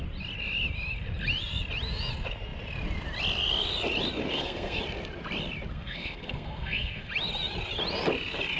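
Hobbywing brushless motor and drivetrain of a Redcat Kaiju 1/8-scale RC monster truck on 6S whining, rising and falling in pitch again and again as the throttle is punched. A steady low rumble runs underneath.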